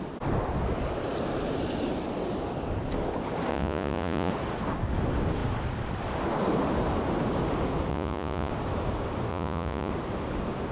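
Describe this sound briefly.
Ocean swell surging and washing white water over a rock ledge, rising and falling in waves.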